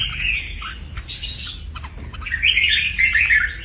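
Red-whiskered bulbul, a wild-caught bird about a week in the cage, calling in a run of quick chirps and short up-sweeping notes; the calls are soft at first and grow louder about two and a half seconds in.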